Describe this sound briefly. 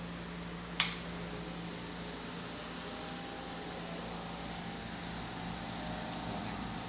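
KJ-BII oilless air compressor running with a steady hum.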